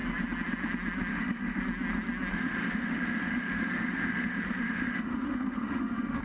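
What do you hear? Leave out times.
Onboard sound of a low race vehicle travelling at speed on a paved road.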